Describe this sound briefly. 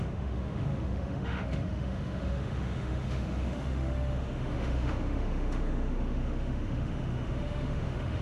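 Caterpillar 312B hydraulic excavator digging: its diesel engine runs steadily under load with a steady whine over it, broken by several sharp clanks.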